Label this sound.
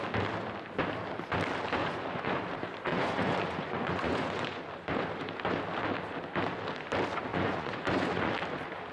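fireworks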